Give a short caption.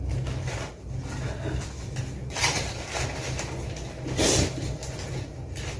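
Crumpled paper sheets rustling and crinkling as they are handled by hand, in several short bursts, over a low steady hum.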